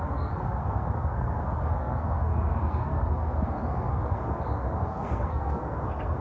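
Woodland outdoor ambience: a steady low rushing noise, with faint high bird chirps every second or so and a few soft knocks near the end.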